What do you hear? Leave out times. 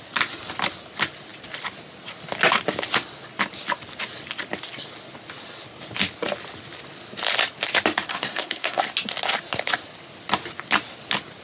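Homemade glue-and-borax slime being poked, pressed and squished by hand: irregular clusters of sharp sticky pops, clicks and crackles, with a few short quiet gaps.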